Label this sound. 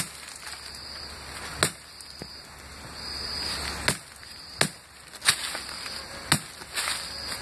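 stick tapping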